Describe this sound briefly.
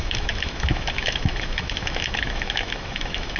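Underwater reef ambience heard through a camera housing: a constant crackle of small clicks and pops.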